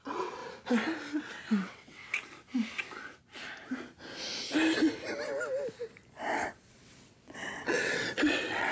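Emotional crying, tearful with joy: short broken sobs and gasping, shaky breaths, with a wavering whimper about five and a half seconds in.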